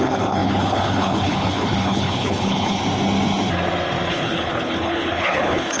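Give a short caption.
Caterpillar D6R XL crawler bulldozer's diesel engine running under load while pushing brush and felled trees.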